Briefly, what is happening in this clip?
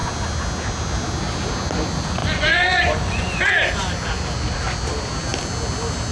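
Outdoor ballfield ambience.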